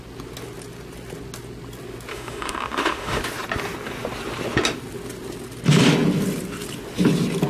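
Low steady hum, then handling noise as the camera is moved about: rustling and light clicks from about two and a half seconds in, a loud thump about five and a half seconds in, and another thump near the end.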